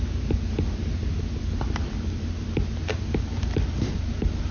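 Stylus tapping and drawing on an iPad's glass screen: irregular light taps, one or two a second, over a low steady hum.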